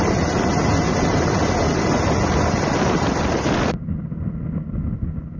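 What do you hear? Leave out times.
Loud, even rushing of wind and aircraft engine noise on the microphone of an airborne camera.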